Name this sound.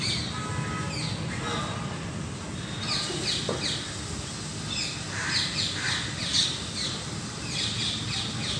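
parakeet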